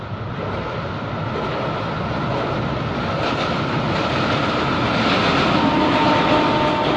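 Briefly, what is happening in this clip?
Western Railway suburban electric multiple-unit train crossing a steel girder bridge.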